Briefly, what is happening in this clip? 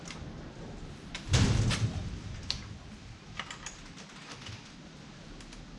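Light clicks and rattles from hands working a child's bike rear hand brake, its brake arm and cable being adjusted and tightened.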